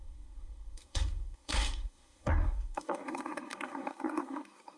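A few sharp knocks as the small metal parts of a rebuildable dripping atomizer are handled and set down, the last the loudest, then a soft crinkling of a small plastic packet.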